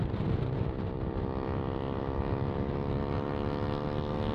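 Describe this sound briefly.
Yamaha MT-15 single-cylinder motorcycle engine running at a steady cruising speed, heard from a moving bike with wind on the microphone.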